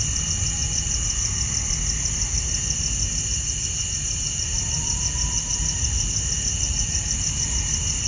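Crickets chirping in a rapid, even, unbroken pulse, with a fainter steady insect trill at a lower pitch beneath.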